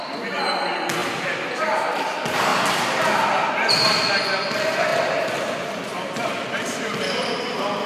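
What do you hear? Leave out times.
A man talking to a group in an echoing gym, his speech running on without a break, with repeated thuds like basketballs bouncing on the hardwood floor behind it.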